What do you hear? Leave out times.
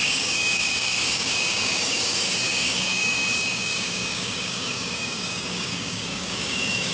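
Aermacchi MB-339 jet trainers' Rolls-Royce Viper turbojets running at taxi power: a loud steady high whine over a rushing hiss.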